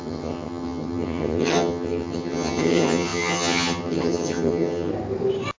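A single sharp metal clink, a ladle striking the stainless steel cooking pot, about one and a half seconds in, with a few fainter clinks, over a steady low kitchen hum. The sound cuts off abruptly near the end.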